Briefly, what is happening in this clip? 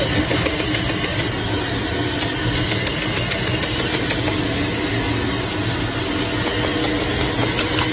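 Havanese puppies' claws clicking and tapping on a tile floor as they scamper and wrestle.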